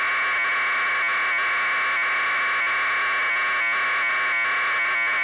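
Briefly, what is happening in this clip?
Minimodem software FSK modem sending data at 1200 baud as Bell 202 audio tones: a loud, continuous, rapidly warbling high-pitched data screech.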